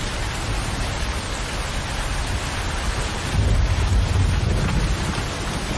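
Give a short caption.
Heavy rain drumming on a motor grader's cab roof and windows, heard from inside the cab, with low rumbles of thunder swelling and fading several times.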